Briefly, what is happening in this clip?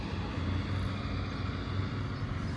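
A car engine running steadily with a low rumble.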